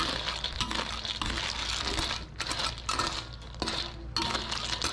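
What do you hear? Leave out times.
A metal spoon stirring freshwater snails in their shells through a coconut-milk gravy in a pan. The shells clink against the spoon and the pan in quick, irregular clicks.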